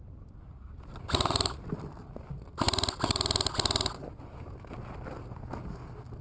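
Airsoft rifle firing close to the microphone: a short burst about a second in, then three quick bursts back to back from about two and a half seconds in. Each burst is a fast run of shots.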